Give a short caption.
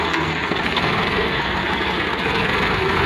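Powertrac 445 DS tractor's diesel engine running.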